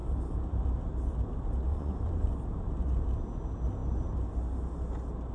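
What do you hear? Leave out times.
Steady, loud low rumble of a moving car heard from inside the cabin through a dashcam's microphone: engine and tyre noise while driving.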